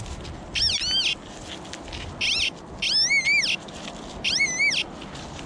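An animal's high-pitched call, repeated four times, each call about half a second long and rising then falling in pitch.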